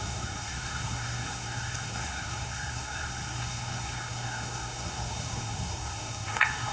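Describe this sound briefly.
Turkey yelping.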